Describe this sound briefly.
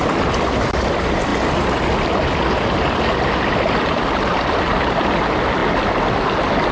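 Steady rush of a shallow creek running over rocks and riffles.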